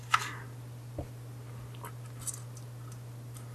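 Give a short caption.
A few light, scattered clicks and ticks of a small hand tool picking at a laptop's internals.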